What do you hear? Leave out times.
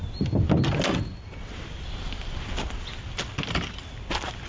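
Clicks and knocks from a kayak's metal-framed seat being unclipped and lifted out of the hull.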